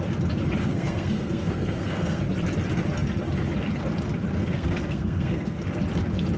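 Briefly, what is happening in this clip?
Dishwasher running its wash cycle: a steady, low rush of water spraying and churning inside the tub, with a hum underneath and faint scattered ticks.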